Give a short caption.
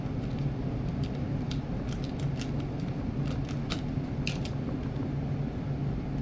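Light clicks and ticks of small parts being handled in a clear plastic parts box.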